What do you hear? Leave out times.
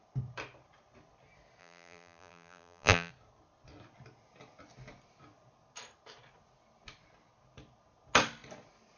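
Plastic K'nex rods snapping into connectors and pieces clicking against a wooden tabletop: irregular sharp clicks.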